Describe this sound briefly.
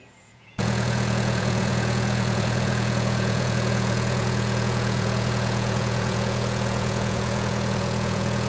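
Trailer-mounted, olive-drab enclosed engine generator set running steadily at constant speed: a steady low hum of a few even tones under a noisy mechanical clatter.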